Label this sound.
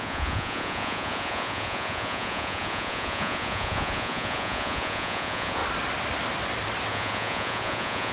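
waterfall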